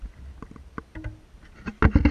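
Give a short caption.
Handling noise from the camera being moved on a wire fence: rumbling and small knocks.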